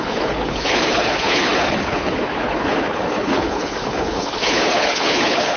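Thunderstorm: thunder rumbling over steady rain, swelling about a second in and again near the end.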